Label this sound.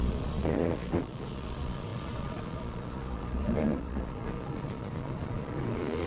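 cabinet installation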